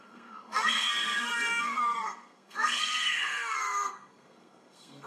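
Orange tabby cat meowing: three long meows, each falling in pitch, the last running on past the end.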